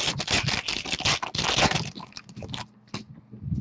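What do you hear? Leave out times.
Trading cards being handled close to the microphone: a few soft clicks.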